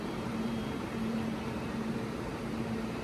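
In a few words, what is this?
server fans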